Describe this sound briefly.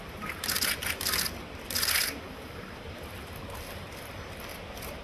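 Press photographers' camera shutters clicking in quick, overlapping bursts.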